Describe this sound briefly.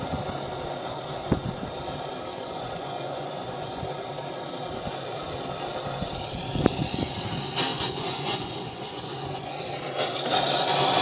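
Handheld gas-cartridge blowtorch burning with a steady hiss, with a few short crackles from burning straw.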